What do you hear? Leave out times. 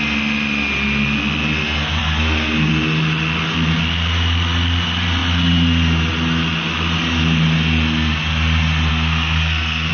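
Random orbital sander running steadily against a fiberglass boat hull.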